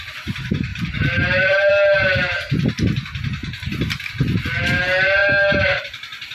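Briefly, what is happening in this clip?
Cattle mooing.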